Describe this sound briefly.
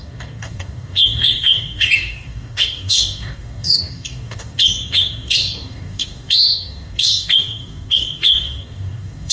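Kolibri ninja (van Hasselt's sunbird) singing.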